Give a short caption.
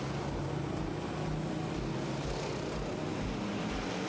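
A line of quads/ATVs riding past one after another, their engines rising and falling in pitch as each passes.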